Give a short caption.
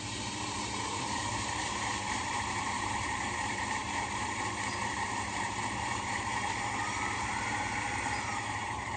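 Industrial blender motor running steadily as it grinds cornflakes into crumbs.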